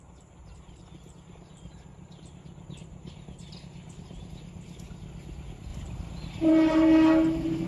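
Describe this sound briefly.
Sri Tanjung passenger train approaching.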